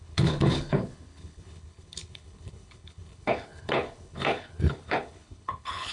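Kitchen knife chopping garlic and mushrooms on a wooden cutting board: irregular sharp knocks in two bunches. Near the end, a few ringing clanks of a pan handled on the woodstove.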